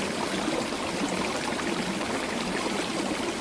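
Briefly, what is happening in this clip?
Small forest brook flowing over stones: a steady, even wash of running water.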